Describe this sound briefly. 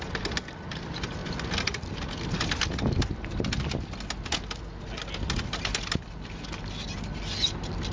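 Hand truck loaded with a large cardboard-boxed fridge rolling over a cobblestone street, its small wheels rattling in a dense, continuous run of little knocks.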